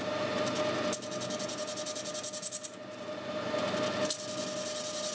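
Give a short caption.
Metal lathe running with a steady whine while a sharp turning tool takes a light cut off a brass bush, a high hiss from the cut coming and going.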